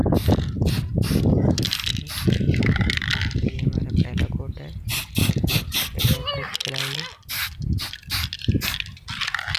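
Aerosol spray-paint can spraying paint onto a plastic indicator cover in short, repeated hisses.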